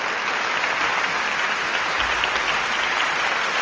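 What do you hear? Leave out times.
Concert audience applauding: near silence.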